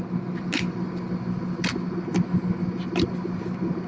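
Panini Prizm football trading cards being gathered up and handled, giving a few sharp clicks and taps, the loudest about three-quarters of a second in and again near two seconds in, over a faint steady hum.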